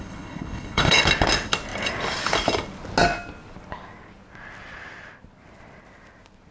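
Metal strainer knocking and clattering against the steel worktop and bowl as grated potato is tapped out of it: a quick run of sharp, ringing clanks over about two seconds, with a last loud clank near the middle. Then soft rustling of a cotton tea towel being folded over the potato.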